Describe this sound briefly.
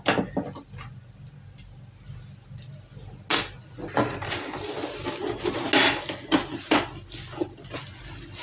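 Small clicks and scrapes of a screwdriver backing screws out of the plastic base of an HP ScanJet G3110 flatbed scanner, with handling knocks on its plastic housing.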